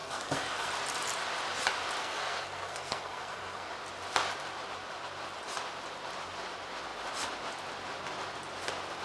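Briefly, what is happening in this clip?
Tarot cards being drawn from a deck and laid down one by one on a cloth-covered table.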